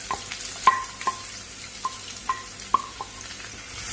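Onions sizzling as they fry in hot oil in a pan while being stirred, with a spoon knocking against the pan several times in short, ringing clinks.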